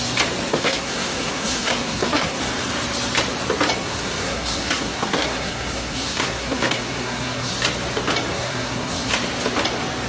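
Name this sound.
punch press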